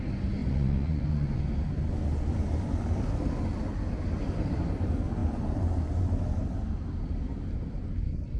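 Traffic on a rain-wet city street: cars driving past with tyre noise on the wet road, over a steady low rumble.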